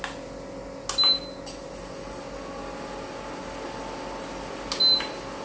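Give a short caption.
Metal spoon clinking against a glass bowl of batter several times, short ticks, some with a brief bright ring, over a steady low hum.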